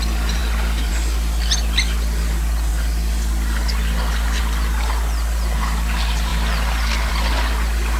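Small birds chirping and calling in short, scattered notes over a steady low hum.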